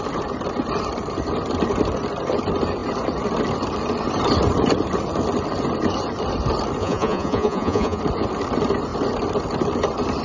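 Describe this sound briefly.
Traxxas Stampede electric RC monster truck driving steadily over gravel: its motor and drivetrain running under the crunch of its tyres on loose stones, heard up close from a camera on the truck itself.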